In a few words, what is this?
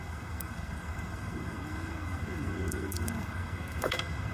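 collar buckle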